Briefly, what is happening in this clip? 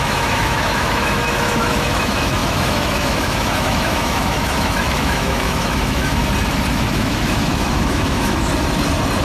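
Fire engine's diesel engine running steadily while it pumps water into the connected hoses.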